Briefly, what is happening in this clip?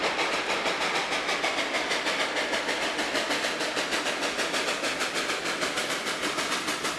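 Steam locomotive working hard with a freight train, its exhaust beating in a fast, even rhythm as it draws near and passes.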